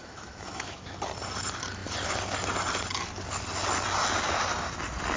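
Ice skate blades scraping and gliding across ice, with small clicks, the scraping growing louder from about one and a half seconds in.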